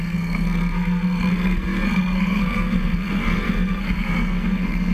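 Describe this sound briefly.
Steady droning hum of a recumbent trike rolling along a concrete trail, its tyres and chain drivetrain running, heard through the trike-mounted camera. A constant low tone runs over a rumble beneath.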